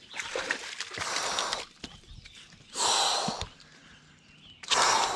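A person breathing hard close to the microphone: three loud, noisy breaths, the last two the strongest.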